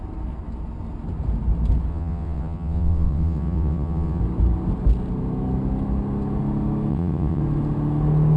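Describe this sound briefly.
2001 Honda S2000's stock-exhaust four-cylinder engine heard from inside the cabin with the top up, accelerating onto the interstate.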